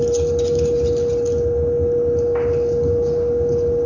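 A steady mid-pitched tone, one unchanging note like equipment hum, runs throughout. Over it, during the first second and a half, comes faint light scraping from a swab being stirred in a glass test tube to mix a bacterial suspension.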